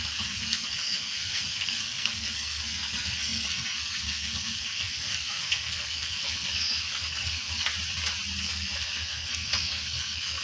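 A nursing mother cat purring in a steady low rumble, with the wet suckling of kittens feeding at her belly. A few faint short high chirps come through every couple of seconds.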